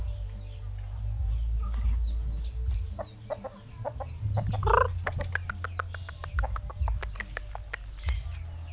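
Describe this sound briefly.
A rooster clucking and calling as it walks.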